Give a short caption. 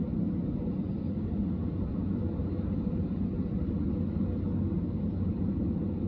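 Helicopter hovering with a load slung on a long line.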